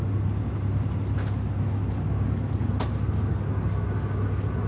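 Steady low drone of an express diesel railcar heard from inside its passenger car, with a faint click about one and a half seconds in and another about three seconds in.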